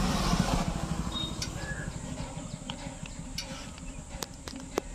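A low, uneven rumble with a few sharp clicks and scrapes as a spiral reamer is pushed and twisted into the puncture in a tubeless motorcycle tyre.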